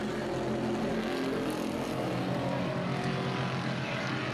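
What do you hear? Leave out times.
A pack of racing pickup trucks running hard around an oval track: many engines at once, their pitch rising and falling, swelling a few times as the pack passes by.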